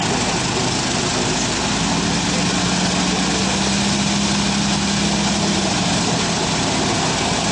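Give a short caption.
Dump truck's diesel engine running steadily while the hydraulic hoist tips the loaded bed.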